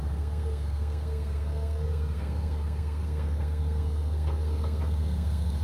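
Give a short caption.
Heavy-equipment diesel engine running steadily.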